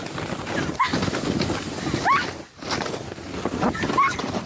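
Plastic sled sliding and scraping down a snowy slope, a steady rough hiss, with three short high squeals that rise in pitch.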